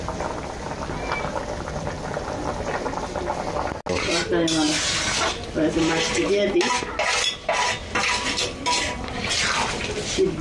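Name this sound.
stirring pot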